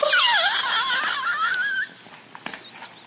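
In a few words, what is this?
dog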